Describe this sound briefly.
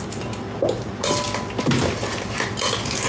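Metal spoon stirring chimichurri in a stainless steel mixing bowl, giving a handful of light, scattered clinks and scrapes.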